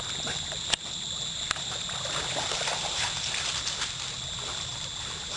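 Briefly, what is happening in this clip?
Muddy creek water flowing and splashing as a dog swims through it.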